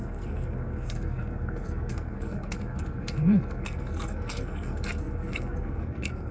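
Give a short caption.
A person biting and chewing a breaded fried chicken strip, with scattered soft crunches and wet mouth clicks throughout, over a steady low hum.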